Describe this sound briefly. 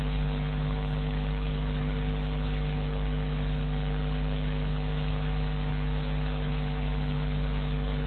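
Steady electrical mains hum, a low 50 Hz buzz with its overtones, over a constant hiss from the recording's own circuitry. It does not change at all as the narrowboat passes.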